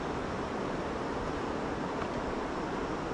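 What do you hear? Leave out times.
Steady rushing of river water flowing past, an even noise with no distinct events.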